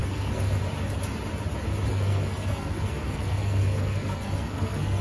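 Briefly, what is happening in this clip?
Commercial front-loading washing machine on its final spin.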